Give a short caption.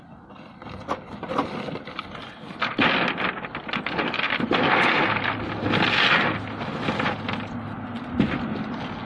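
A cardboard box of stones being handled and its flaps torn open, with rustling and crackling cardboard and scattered knocks.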